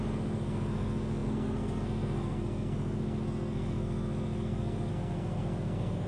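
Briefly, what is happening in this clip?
Straight-piped diesel engine of a loaded semi truck, heard from inside the cab, running steadily with a deep, even drone and little change in pitch.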